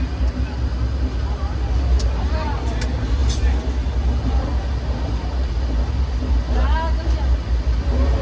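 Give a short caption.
Steady low rumble of an Indian Railways sleeper coach in motion, heard from inside the carriage.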